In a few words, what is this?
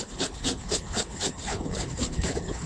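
knife scraping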